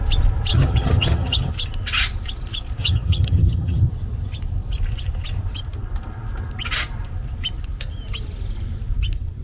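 House finches at a seed feeder: a scattered run of short, high chirps, with three louder brief bursts.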